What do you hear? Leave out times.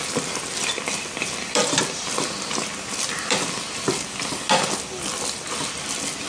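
Plastic rice paddle stirring cooked spiced rice in a rice cooker's inner pot, the grains rustling.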